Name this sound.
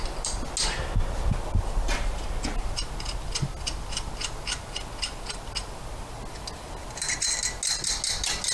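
ratchet wrench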